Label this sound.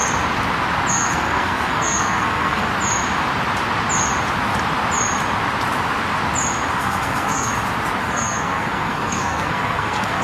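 bird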